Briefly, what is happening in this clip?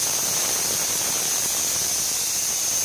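Mori Seiki CNC mill-turn machine hissing with a steady high-pitched whistle while the milling head moves into its tool change.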